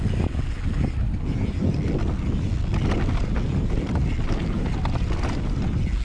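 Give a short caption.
Wind rushing over the microphone and the rattle of a mountain bike rolling fast down a dirt trail, with frequent sharp knocks as the bike hits bumps.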